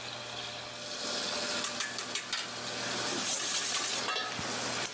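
Wire whisk clinking and scraping in a stainless-steel mixing bowl, with a cluster of sharp metal taps about two seconds in, over the steady hum of a kitchen exhaust hood.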